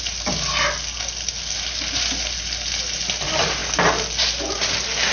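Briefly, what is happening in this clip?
Food sizzling steadily in a frying pan while it is stirred, with frequent sharp clicks and scrapes of the utensil against the pan.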